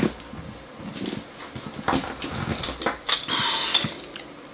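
Irregular plastic clicks and knocks from handling the LEGO Technic model and its light kit, with a short rustling hiss a little past three seconds in.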